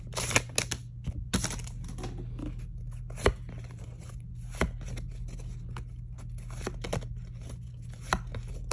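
A foil trading-card booster pack torn open, its wrapper crinkling loudly in the first couple of seconds, then the cards slid and flicked one behind another in the hand, a run of short crisp clicks and rustles.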